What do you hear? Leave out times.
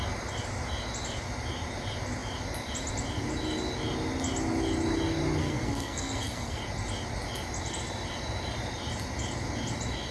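Crickets chirping in a steady, evenly pulsing chorus, over a constant low rumble.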